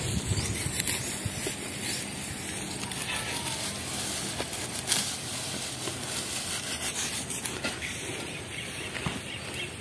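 Tall grass rustling and tearing as it is cut and pulled by hand with a small blade, with a few sharp clicks now and then.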